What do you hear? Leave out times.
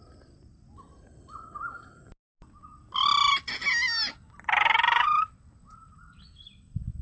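Nature ambience of many small birds chirping over a steady hiss.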